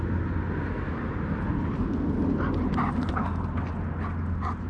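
A steady low rumble, with a German shepherd panting in quick, short breaths starting about halfway through, a few breaths a second.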